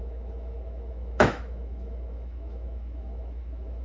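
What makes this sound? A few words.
spoon on glass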